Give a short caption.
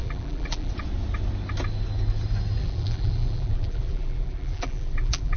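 Steady low road and engine rumble inside a Nissan Serena's cabin, with the turn-signal indicator ticking in two runs of even clicks.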